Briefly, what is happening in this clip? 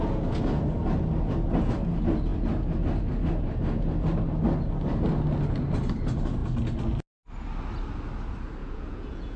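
A nostalgic electric tram running on its rails, heard from inside the car: a steady rumble with frequent clicks and clatter from the wheels and car body.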